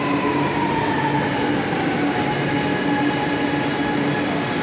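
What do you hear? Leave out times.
Chennai Metro electric train pulling in and slowing.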